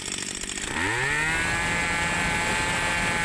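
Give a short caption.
Kawasaki TG24 two-stroke brush cutter engine idling.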